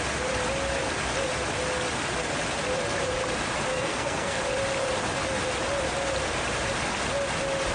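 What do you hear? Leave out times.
A steady, even hiss, like rain or running water.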